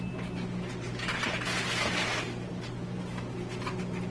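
Crinkling and rustling of a thin aluminium foil pie tin as the pie crust in it is handled, in a few short bursts, over a steady low hum.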